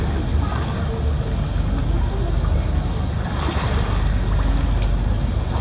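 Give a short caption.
Motorboat engine running steadily under wind and water noise.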